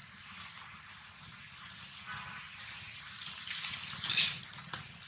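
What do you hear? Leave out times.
Steady, high-pitched chorus of insects, slightly wavering, with a few faint clicks and rustles.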